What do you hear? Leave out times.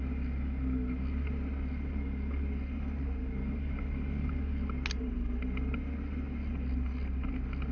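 Polaris ATV engine running steadily under way with a constant low hum.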